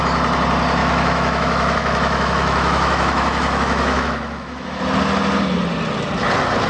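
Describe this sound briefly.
Engine of the restored pre-war London Transport STL double-decker bus running as it drives along the road, rising in pitch as it pulls, with two short dips in the sound.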